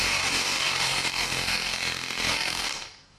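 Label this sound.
reciprocating saw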